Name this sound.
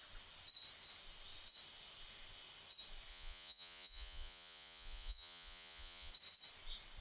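monkey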